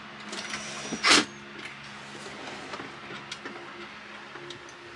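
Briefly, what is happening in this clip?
Ryobi cordless drill running in short bursts as it bores screw holes.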